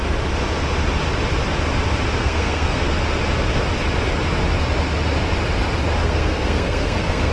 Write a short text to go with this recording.
The Amalegro tourist boat is passing by on the Seine river.